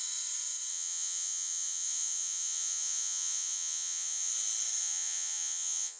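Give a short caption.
Makita 12V cordless glass and tile cutter (CC301D) cutting a super hard ceramic tile: a steady, high motor whine with the diamond blade grinding through the tile.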